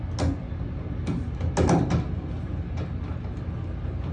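A screwdriver and metal parts clicking and scraping at a clothes dryer's power-cord terminal block: a sharp click under half a second in, then a louder scraping rattle about one and a half seconds in, with a few light ticks, over a steady low hum.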